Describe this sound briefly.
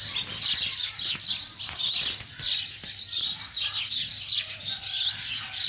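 A dense, continuous chorus of small birds chirping and twittering.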